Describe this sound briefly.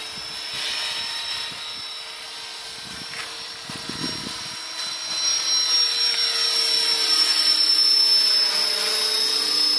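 Radio-controlled scale model Hughes 500 helicopter flying overhead: a steady, high-pitched motor and rotor whine.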